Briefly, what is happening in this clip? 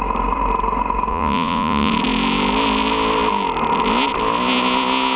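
Motocross dirt bike engine heard from on the bike, running hard and rising and falling in pitch with the throttle as it is ridden around the dirt track.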